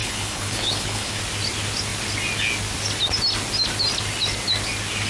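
Newly hatched ducklings peeping faintly, a scatter of short high chirps that come thickest in the second half, over a steady low hum. A single click about two and a half seconds in.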